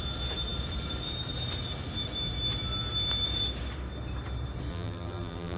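Metra BNSF commuter train rolling in to its stop: a steady low rumble with a thin high squeal that fades out about three and a half seconds in.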